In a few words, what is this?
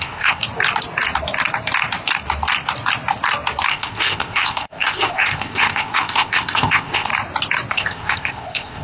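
clapping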